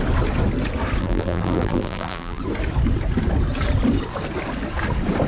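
Wind buffeting the microphone, a rough irregular rumble, with water sloshing around a drifting boat.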